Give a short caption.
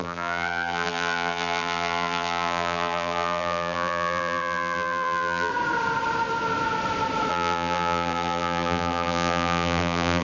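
FDNY fire apparatus sirens on a turnout.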